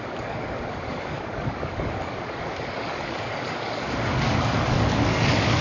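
Strong gusty wind with rain, a steady rushing noise that swells into a louder gust about four seconds in and drops off abruptly at the end.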